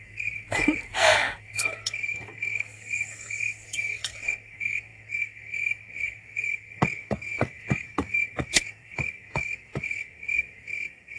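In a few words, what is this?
cricket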